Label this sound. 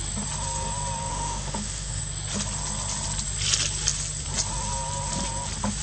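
animal call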